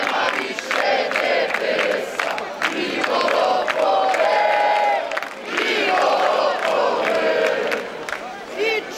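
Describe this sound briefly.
Large crowd of marchers, many voices shouting and chanting at once, loud and continuous with a few brief dips.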